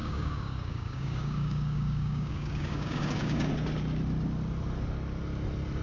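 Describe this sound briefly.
Motorcycle engine running steadily while riding, heard on board the bike.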